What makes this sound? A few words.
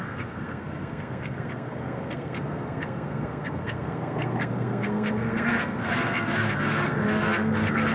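duck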